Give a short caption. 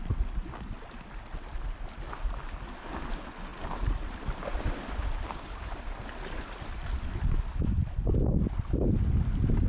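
Small waves lapping and splashing against a rocky lakeshore.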